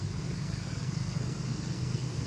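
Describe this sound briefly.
Steady low background rumble.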